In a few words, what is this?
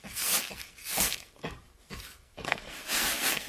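scraping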